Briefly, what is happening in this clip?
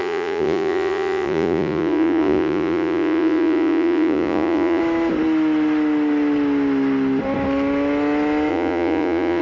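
Sport bike's high-revving engine running flat out at around 300 km/h, its note slowly rising and falling with several abrupt dips and jumps in pitch, over steady wind rush.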